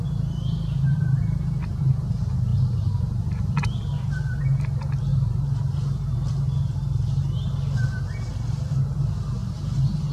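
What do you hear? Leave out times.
A steady low engine-like hum, such as idling or passing traffic, runs throughout.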